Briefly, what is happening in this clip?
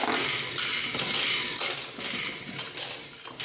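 Steel hoist chain rattling and clinking as it runs through the hoist to lower a small ATV.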